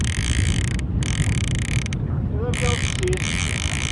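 WFT GC King baitcasting reel cranked under heavy load with a big halibut on the line, its gears rattling steadily, over wind and boat rumble.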